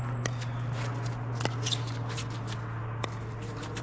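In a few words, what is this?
pickleball paddle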